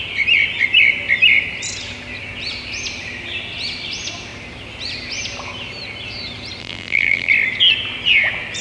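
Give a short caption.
Woodland songbirds singing.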